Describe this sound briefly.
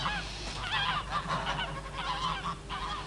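Geese honking, a run of short, wavering calls coming in quick clusters.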